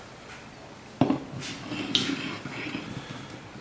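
Bowflex SelectTech 552 dumbbell parts being handled as a disc assembly is lined up on its shaft keyway: a sharp knock about a second in, then a couple of seconds of faint scraping and light clicks.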